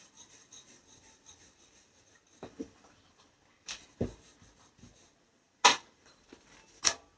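Wooden rolling pin rolling out roti dough on a marble board, with soft rubbing and several sharp knocks in the second half, the loudest about five and a half seconds in.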